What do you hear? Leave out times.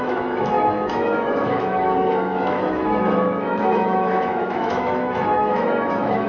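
Church bells rung full-circle in the English change-ringing style, a steady, unbroken stream of bell strokes following one another in even rhythm.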